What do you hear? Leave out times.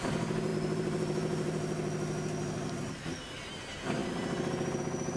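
Straight-piped Caterpillar diesel in a Kenworth W900L, heard from inside the cab, pulling hard through the gears.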